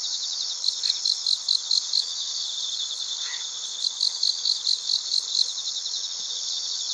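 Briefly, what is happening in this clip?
A chorus of autumn night insects, crickets among them, chirping and trilling steadily at a high pitch.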